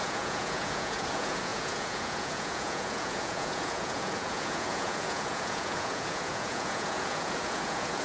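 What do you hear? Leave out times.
Steady thunderstorm rain hissing.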